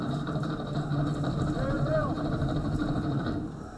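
Fast, driving Tahitian dance drumming with a sliding vocal call over it about two seconds in; the drumming drops away just before the end.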